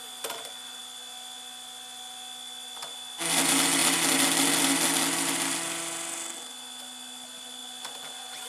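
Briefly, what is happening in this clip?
Benchtop milling machine: a few light clicks of the metal workpiece being set in the vise.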